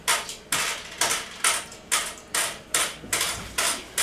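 A quick, even series of sharp taps, about two a second, each with a short rustling tail.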